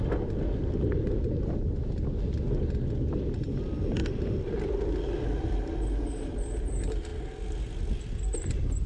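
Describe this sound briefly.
Cyclocross bike ridden fast over a dirt course: a steady low rumble of wind and tyre noise on the bike-mounted microphone, with frequent small clicks and rattles from the bike.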